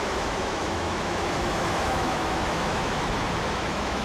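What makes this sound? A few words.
traffic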